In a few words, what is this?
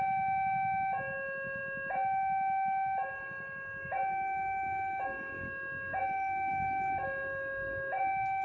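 level crossing alarm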